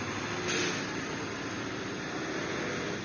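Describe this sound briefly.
Outdoor city ambience: a steady rumble of traffic and engines.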